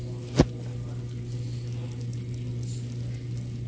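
Oven door shut with a single sharp clunk about half a second in, over a steady low hum.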